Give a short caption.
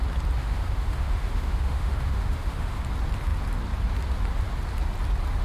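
Heavy rain falling steadily on leaves: a dense, even hiss with a low rumble underneath and occasional sharper drop ticks.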